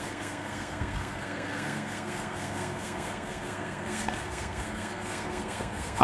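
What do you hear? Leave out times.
Whiteboard eraser rubbing across a whiteboard in quick repeated strokes as the board is wiped clean.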